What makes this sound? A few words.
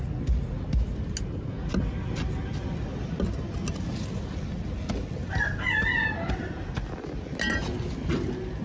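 trowel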